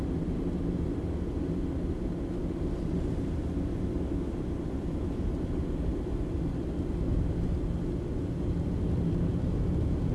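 Cabin noise of a 2013 Honda Fit driving on a snowy road: the engine's steady drone and tyre rumble.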